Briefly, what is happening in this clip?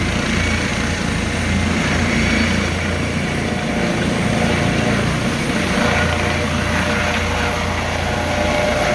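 Eurocopter EC155 helicopter running, its twin Turbomeca Arriel turbines giving a steady whine over a deep rotor rumble.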